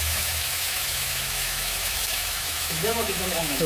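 Chicken pieces sizzling steadily as they fry in a wok over a wood fire.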